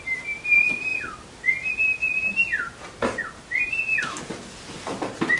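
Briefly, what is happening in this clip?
A five-week-old Aussiedoodle puppy whining.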